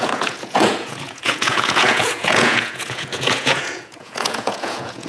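Flexible corrugated duct hose crinkling and rustling in irregular bursts as it is worked onto the outlet of a portable diesel heater.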